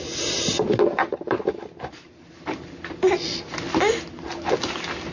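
A baby's hands knocking and rubbing on the phone and high-chair tray, a cluster of sharp knocks about a second in, followed by a few short baby vocal sounds.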